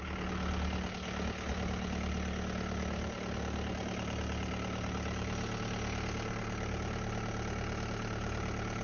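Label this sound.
diesel engine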